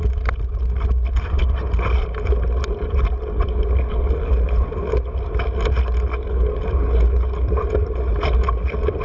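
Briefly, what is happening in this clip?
Mountain bike ridden fast down a rocky dirt trail with an action camera mounted on it: heavy wind rumble on the microphone under a constant rattle and many sharp clicks and knocks as the bike and camera mount jolt over rocks and ruts.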